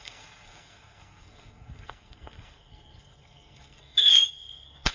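Butane torch hissing briefly at a bottle rocket's fuse; a few quiet seconds later the Premium Moon Traveler whistling bottle rocket goes off with a short, loud, shrill whistle, followed under a second later by a single sharp bang of its report, which is not too loud.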